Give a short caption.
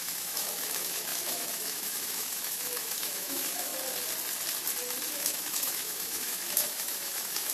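Rain and dripping water: a steady hiss with many scattered sharp drop taps.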